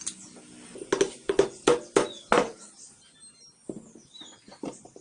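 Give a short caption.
Metal parts of a drill press's electric motor knocking and clattering on a work table as the rotor and motor housing are handled for reassembly.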